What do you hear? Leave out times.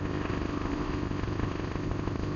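Off-road dirt bike engines running under way, with a steady pitch that shifts a little as the throttle changes.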